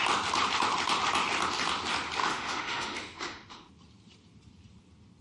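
Audience applauding, dying away about three and a half seconds in.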